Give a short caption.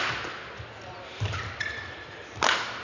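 Badminton rally: two sharp racket strikes on the shuttlecock.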